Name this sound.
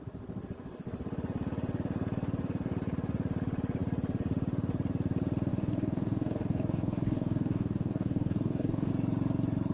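vehicle engine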